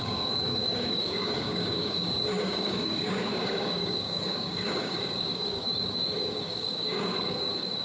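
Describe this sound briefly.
Core-filled puff snack production line running: a steady high-pitched whine over a dense mechanical hum of conveyors and machines.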